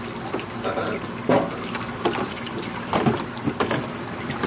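Metal lid of a barbecue smoker being shut, with one sharp loud clank a little under one and a half seconds in, followed by a few fainter knocks.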